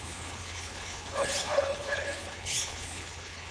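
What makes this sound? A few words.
dog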